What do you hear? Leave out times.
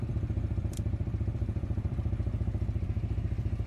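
Husqvarna Svartpilen 250's single-cylinder engine running steadily with an even, rapid exhaust pulse.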